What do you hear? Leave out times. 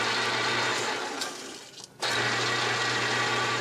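Atlas/Craftsman 12-inch metal lathe running steadily with motor hum and gear whine while cutting a thread, stopped between passes.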